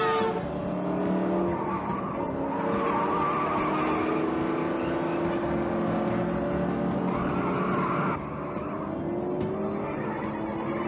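Film car-chase sound track: muscle-car engines revving and accelerating, pitch climbing again and again, with tyre squeal over steady road noise. A held horn-like tone cuts off just under half a second in.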